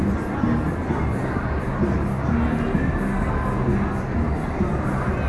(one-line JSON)
{"title": "kasinsky: a day in my life", "date": "2010-05-27 00:55:00", "description": "...nightlife in the citys historic square...", "latitude": "42.85", "longitude": "13.58", "altitude": "158", "timezone": "Europe/Rome"}